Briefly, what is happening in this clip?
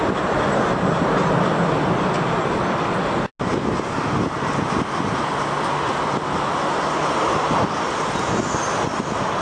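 Jet airliners landing and on short final, their engines making a steady noise.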